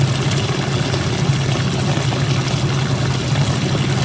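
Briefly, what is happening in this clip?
A steady stream of liquid pouring and trickling over a low steady hum: window washer fluid draining out of an engine that was filled with it in place of motor oil.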